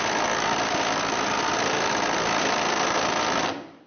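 Power ratchet running a fuel tank strap bolt in through a socket extension and swivel, a fast, even buzz that cuts off shortly before the end.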